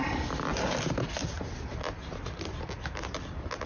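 Tight ballistic-fabric seat cover being worked down over a headrest: the cloth rustles and scrapes for about the first second, then scattered sharp clicks and taps follow.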